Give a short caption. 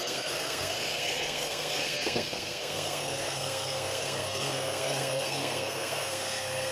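Handheld angle grinder running steadily, its abrasive disc grinding the edges of steel angle and channel stock, with a constant motor whine over the hiss of the disc on metal.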